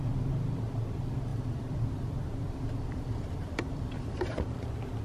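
Car cabin noise from a passenger seat: a steady low hum of engine and road noise, with a few light clicks a little under four seconds in and again about half a second later.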